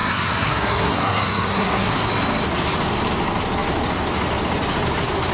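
Big Thunder Mountain Railroad's mine-train coaster running on its track: a loud, steady rumble and rattle of the cars and wheels.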